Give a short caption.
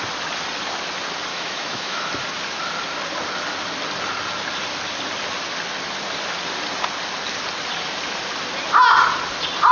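A crow cawing.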